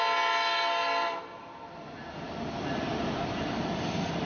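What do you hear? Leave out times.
Freight train passing with its locomotives' air horn blowing.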